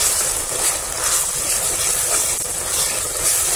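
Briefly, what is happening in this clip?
Wet ground masala paste sizzling loudly in hot oil with fried onions in a wide metal kadhai, a flat spatula stirring and scraping through it. The steady hiss is the sound of the masala frying in the tempering oil.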